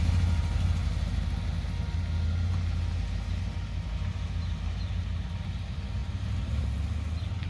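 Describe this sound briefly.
Classic cars driving slowly past one after another, their engines running with a steady low note.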